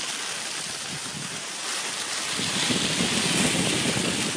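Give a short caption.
Cross-country skis hissing and scraping over snow on a downhill run, with wind buffeting the microphone.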